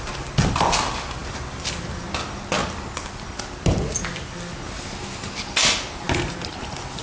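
A horse's hooves knocking on a concrete barn floor: about six separate, sharp steps at uneven intervals as the horse shifts its feet.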